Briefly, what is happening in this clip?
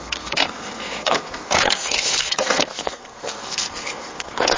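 Handling noise from camera accessories being picked up and moved about.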